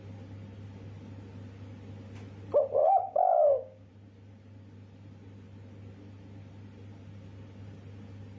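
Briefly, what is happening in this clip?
A spotted dove (tekukur) cooing.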